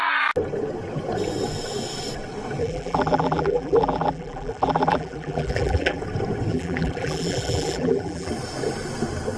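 Muffled underwater sound of a scuba diver's breathing: regulator bubbles gurgling continuously, with two brief hissing breaths.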